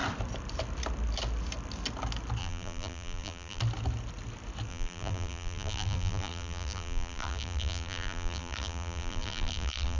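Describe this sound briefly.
Small, irregular metallic clicks and rattles from handling and working the exposed mechanism of a partly disassembled Horizon 202 panoramic camera.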